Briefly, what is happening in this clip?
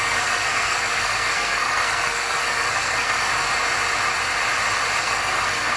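Electric heat gun running steadily, its fan and motor blowing a constant hiss with a hum, as it heats a turbocharger compressor wheel to free it from the shaft.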